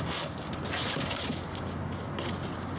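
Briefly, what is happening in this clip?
Hands unpacking a portable bucket charcoal grill: cardboard and packing paper rustling, a plastic bag crinkling, and metal parts such as the wire handle and wire grill grate clinking and knocking.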